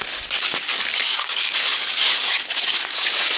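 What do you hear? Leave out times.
Maize leaves and stalks rustling and swishing as they are brushed aside by someone moving through the rows. The rustle comes in uneven swells, with several sharp crackles.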